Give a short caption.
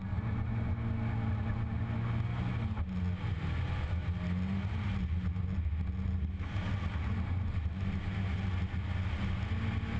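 Škoda Fabia R2 rally car's four-cylinder engine heard from inside the cabin, running at high revs and rising and falling in pitch through gear changes while driven flat out on gravel.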